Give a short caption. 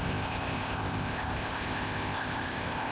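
Street traffic.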